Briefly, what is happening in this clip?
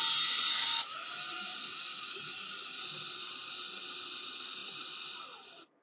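Power drill running with a hacksaw blade pressed against a metal pin spinning in its chuck, the blade scraping into the metal with a high hiss over the motor's whine.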